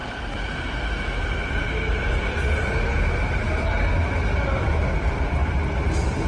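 Canada Line metro train running past the station: a low rumble with a steady high whine that builds to a peak midway and eases off near the end.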